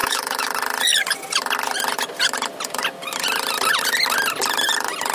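Steel carving chisel cutting through softwood, squeaking and rasping in stretches as shavings peel away, with a few short knocks that fit a wooden mallet striking the chisel handle.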